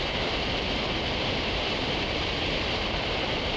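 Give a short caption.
Steady, loud wind rushing over the microphone of a wing-mounted camera on a Fox glider as it accelerates down the runway and lifts off.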